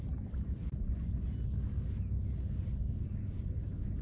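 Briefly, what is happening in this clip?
Low steady hum of a bow-mounted electric trolling motor.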